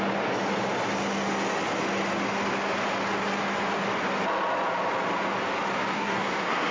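Terberg terminal tractor's diesel engine running as it tows a loaded roll trailer across a ro-ro ship's enclosed steel vehicle deck: a steady, loud mechanical din with a constant low hum.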